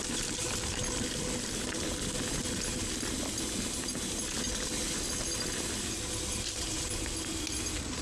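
Mountain bike rolling along a dirt trail: steady tyre and wind noise with a few sharp clicks and rattles from the bike.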